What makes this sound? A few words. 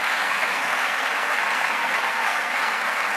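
applause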